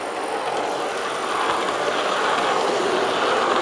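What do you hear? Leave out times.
Rapido OO gauge model APT-E train running on model railway track: a steady whirring, rushing noise of motor and wheels that grows louder as it approaches and passes close by.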